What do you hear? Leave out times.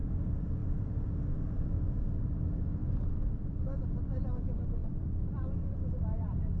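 Inside a moving car's cabin: a steady low rumble of engine and road noise.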